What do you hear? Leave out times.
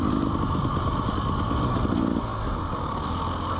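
KTM EXC 300 two-stroke single-cylinder dirt bike engine under riding load, revving up hard and dropping back again and again as the throttle is opened and shut through the trail.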